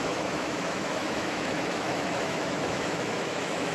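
Muddy floodwater rushing past in a flash-flood torrent, a steady, unbroken rush of water.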